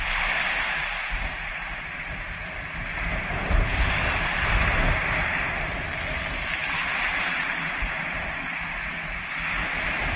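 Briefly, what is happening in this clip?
Small sea waves breaking and washing up a pebble beach.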